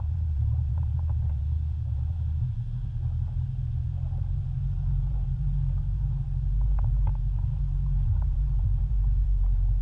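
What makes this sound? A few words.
boat engine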